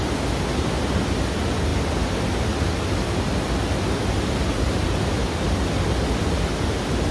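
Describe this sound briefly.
Steady rushing of a fast river current: an even hiss that does not change.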